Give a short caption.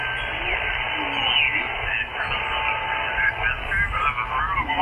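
ICOM IC-7300 HF transceiver receiving on its speaker while the tuning knob is turned up through the 20-metre band: a steady hiss of band noise in a narrow, thin-sounding passband.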